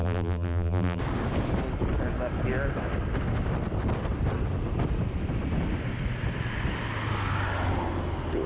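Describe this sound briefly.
A Honda PCX 125 scooter's single-cylinder engine and road noise while riding, largely covered by heavy wind buffeting on the microphone. The noise stays loud and steady.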